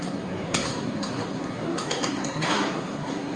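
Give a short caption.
Forks clinking and scraping on plates as several people eat at a table, with a few sharp clinks.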